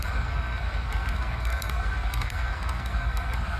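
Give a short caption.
Model freight train rolling past close by: a steady rumble of wheels on the track, with irregular sharp clicks as the wheels cross rail joints.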